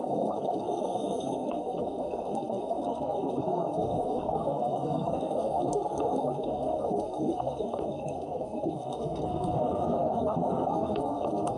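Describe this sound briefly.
Muffled underwater sound picked up through a camera's dive housing.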